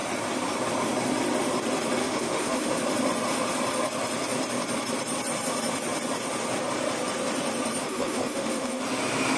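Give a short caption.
Horizontal boring mill boring out a weld-repaired steel bore: the spinning boring bar cutting through weld buildup with a steady machining noise that pulses rhythmically, harder in two stretches, as the cutter meets the uneven weld.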